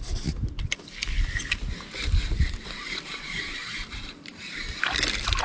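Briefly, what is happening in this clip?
Water sloshing and knocking around a small fishing boat.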